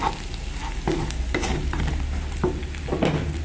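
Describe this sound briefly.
Wooden spoon stirring manioc flour into fried sausage and onion in a metal pan to make farofa, with repeated scrapes and knocks against the pan over a light sizzle of frying.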